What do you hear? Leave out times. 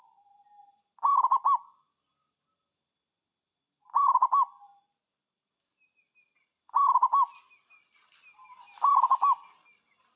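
Zebra dove (perkutut) cooing.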